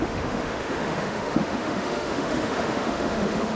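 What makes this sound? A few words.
ocean waves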